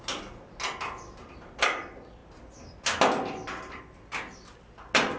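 Irregular metallic clanks and knocks with a short ring, several over a few seconds, as a wrench works a stuck, peened-over nut off a door handle's mounting screw on a metal van door.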